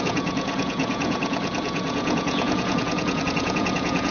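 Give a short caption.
Home embroidery machine stitching lettering into a terry-cloth face washer. A fast, even needle chatter with a motor whine that wavers in pitch as it works.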